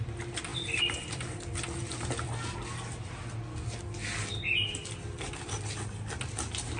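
A knife cutting into a large grouper's head and gills in a steel tray, with scattered clicks and scrapes, over a steady low hum. A short high falling chirp sounds twice.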